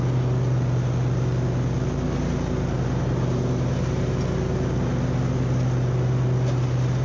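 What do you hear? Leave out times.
Hustler Raptor SD zero-turn mower's engine running steadily while mowing, a constant loud drone with a strong low hum, heard from the operator's seat.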